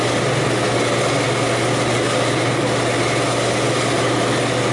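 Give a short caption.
Walk-in cooler evaporator fans running steadily: an even rush of moving air over a low, constant motor hum.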